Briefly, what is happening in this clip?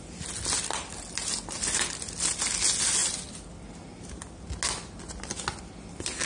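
Plastic wrapping crinkling and cardboard packaging rustling in irregular bursts as a boxed machine is unpacked by hand, with scattered light knocks.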